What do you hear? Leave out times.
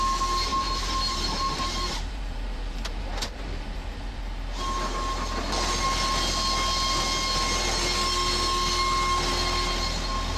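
Tractor engine running steadily, heard from inside the cab.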